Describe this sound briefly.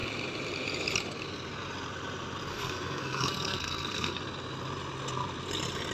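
Diesel engines running steadily: a JCB 3DX backhoe loader and a tractor at work, with a few brief clatters over the drone.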